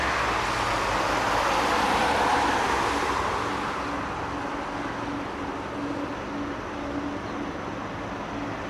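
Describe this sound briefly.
Airbus A300 freighter taxiing, its twin turbofan engines running at low taxi power: a steady rushing hum that swells and fades a few times.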